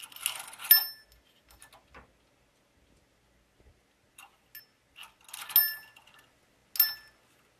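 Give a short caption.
A small metal cage-toy bell clinking and ringing as a cockatiel knocks it, in short irregular bursts with pauses between, each hit leaving a brief high ring.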